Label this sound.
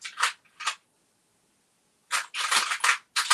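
handling noise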